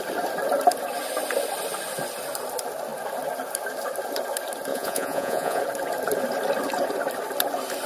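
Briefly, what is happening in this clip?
A scuba diver breathing through a regulator underwater.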